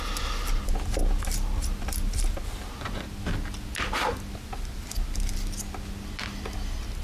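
Light metallic clicks and taps as the locking nut is turned off the threaded shaft of a scooter throttle potentiometer and the small parts are handled, with two sharper clicks about four seconds in.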